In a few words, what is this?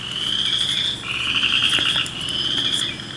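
animal call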